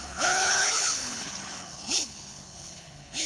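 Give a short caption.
Traxxas Revo 3.3 nitro RC truck's small two-stroke nitro engine revving up and dropping back in about five bursts as the truck is driven, its high whining pitch rising and falling with each burst.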